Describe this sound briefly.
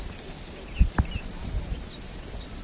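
Insects chirping in a high-pitched, evenly pulsing trill.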